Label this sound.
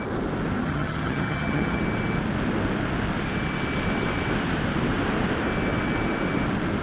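wind noise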